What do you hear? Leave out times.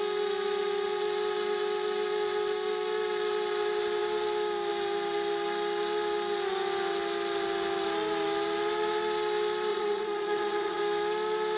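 A 250-size FPV racing quadcopter's electric motors and propellers whining, heard from on board the quad.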